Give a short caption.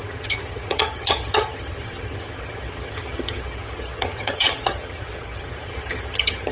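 Irregular sharp metallic clicks and taps of a screwdriver and small screws as an aluminium carburetor adapter plate is screwed down on a scooter engine, over a low steady hum.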